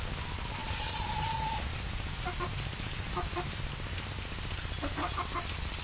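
Hens clucking faintly: one drawn-out call about a second in, then short clucks in pairs and small clusters through the rest, over a low steady background rumble.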